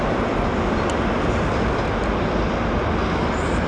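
Steady noise of road traffic, an even rumble with no distinct events.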